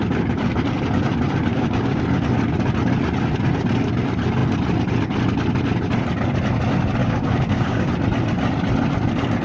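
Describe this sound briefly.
Ilyushin Il-14T's left Shvetsov ASh-82T 14-cylinder radial piston engine running steadily in a ground run.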